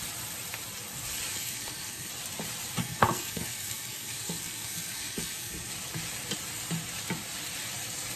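Sliced sausage with onion and garlic sizzling in a frying pan, stirred with a wooden spatula that knocks and scrapes against the pan now and then; one louder knock about three seconds in.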